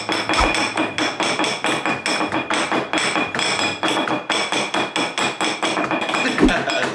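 Fast, steady, rhythmic tapping of utensils whisking icing in plastic cups, several strokes a second, like drumming.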